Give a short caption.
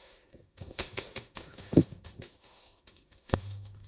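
Keys on a Samsung laptop keyboard being pressed in scattered clicks.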